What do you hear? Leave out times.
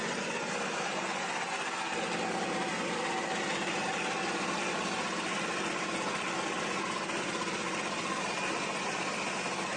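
Single-cylinder diesel engine of a two-wheel power tiller running steadily under load as its rotavator tills flooded paddy mud, with a fast, even chugging beat.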